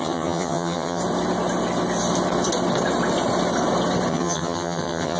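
Steady bubbling and water noise from an aquarium's air bubble stream, with a few light knocks about halfway through.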